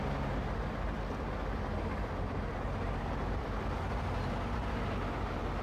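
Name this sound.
truck engine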